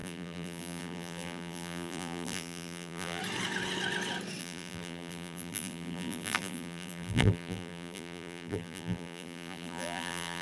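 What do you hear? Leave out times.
Axial SCX10 Honcho RC crawler's electric motor and drivetrain whining in bursts as it drives over stone paving.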